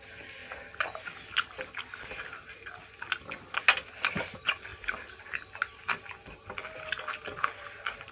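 Close-up eating sounds: chewing and wet mouth clicks as people eat rice and mutton curry by hand, an irregular run of short sharp clicks.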